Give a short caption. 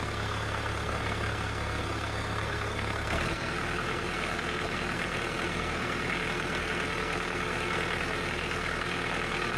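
John Deere compact tractor's diesel engine starting on its first try after being hydrolocked with oil.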